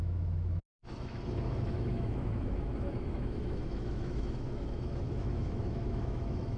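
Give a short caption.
Case IH 2188 combine harvester running steadily while harvesting, a continuous low machine drone of engine and threshing gear.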